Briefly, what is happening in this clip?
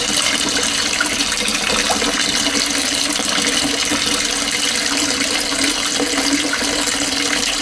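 Water pouring steadily into a half-full sink, a continuous splashing rush into standing water.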